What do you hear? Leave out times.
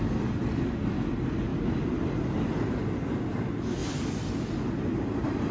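R68-series subway train pulling out of the station close by: a steady, loud rumble of wheels on rail that slowly fades as the last car heads into the tunnel.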